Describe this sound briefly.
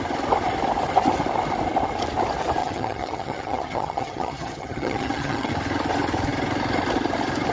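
Hero Xpulse 200 4V's single-cylinder engine running steadily as the motorcycle is ridden along a dirt track, with many small clicks and rattles over the rough surface.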